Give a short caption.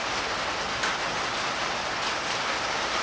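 Steady rain falling, a dense even hiss, with a few faint clicks of engine parts being handled.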